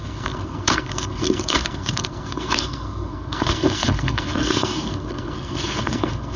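Cardboard packaging sleeve being torn and slid off a GoPro's case: crackling and scraping of cardboard, with sharp snaps about a second in, near two seconds and near three.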